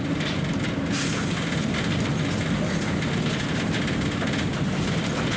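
Volkswagen 17.230 OD bus's diesel engine running steadily, a dense continuous low drone.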